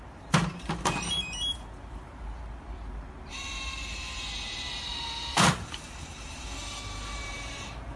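Automatic dog ball launcher: a couple of sharp clicks as the ball is dropped in, then a steady high motor whine, and about two-thirds of the way through a loud thunk as it fires the ball out.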